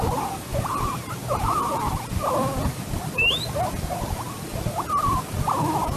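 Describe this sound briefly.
Guinea pigs making many soft, short squeaking calls, scattered irregularly.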